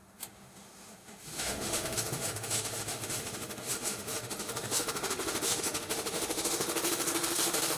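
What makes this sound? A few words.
car engine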